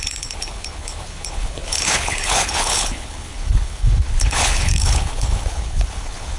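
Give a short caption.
Ultralight spinning reel clicking and ratcheting in repeated runs of rapid clicks while a large catfish is fought on it, line going out and being cranked back.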